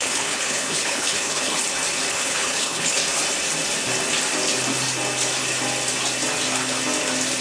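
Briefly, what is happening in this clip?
Shower spray running steadily, water falling on a person and the tiled stall.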